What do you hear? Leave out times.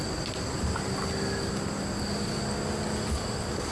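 Steady drone of jungle insects, held on two high pitches, with a few faint scattered clicks.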